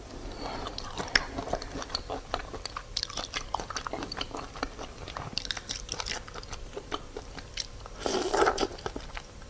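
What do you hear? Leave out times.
Close-miked eating of whole shell-on shrimp in chili sauce: bites and chewing with crunching shell and small wet mouth clicks.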